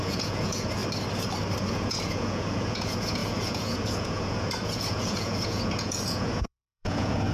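Metal spoon stirring a thick custard-powder mixture in a stainless steel cup, scraping and clinking against the sides in small irregular ticks over a steady hiss. The stirring stops abruptly about six and a half seconds in with a louder click and a brief silence.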